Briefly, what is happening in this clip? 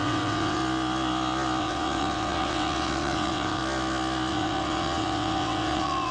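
Vehicle engine running, heard from on board an open-sided passenger vehicle.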